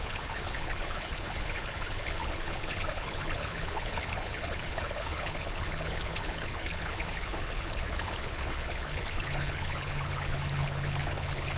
Ambient recording from creek in Laumeier Sculpture Park.